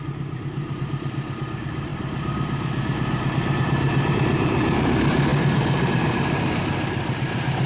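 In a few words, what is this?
train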